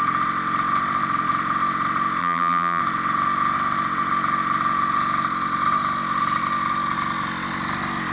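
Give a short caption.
Mini quad's small single-cylinder petrol engine idling steadily at an even pitch.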